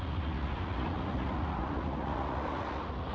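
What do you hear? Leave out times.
Diesel freight locomotive running under load as it slowly approaches at the head of a train.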